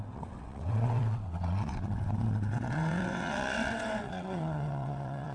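Rally car engine revving hard on a forest stage, its pitch climbing and dropping through the gears: a first rise about half a second in, a higher peak in the middle, then falling away and fading.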